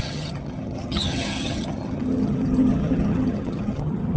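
Wind rumble on an action camera's microphone while riding a BMX bike over pavement, with bursts of hiss near the start. A steady low hum joins about two seconds in.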